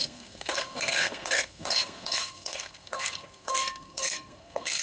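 Steel spatula scraping and clanking against a metal pan as it scoops up crumbly fried fish, about two strokes a second, several strokes leaving a short metallic ring.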